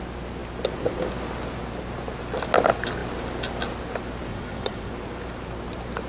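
Sparse, sharp clicks and crackles picked up by a camera held underwater among rocks, over a faint steady hum. A quick cluster of louder clicks comes about two and a half seconds in, with single faint clicks before and after.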